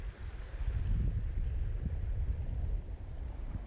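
Strong wind buffeting the microphone in uneven gusts, over the steady wash of small waves breaking across a shallow rocky reef.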